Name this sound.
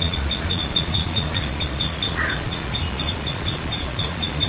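animal call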